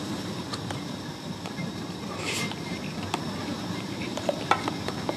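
Light clicks of a fork against a plastic food container while eating, scattered over steady room noise, with a brief hiss about halfway through.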